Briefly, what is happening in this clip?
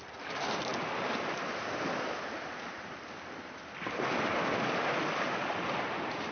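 Waves breaking and washing over a shingle beach.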